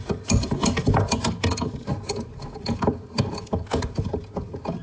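Pliers gripping and turning a mounting nut on a single-lever faucet's threaded stud, loosening it: irregular metallic clicks and scrapes, with a few sharper knocks.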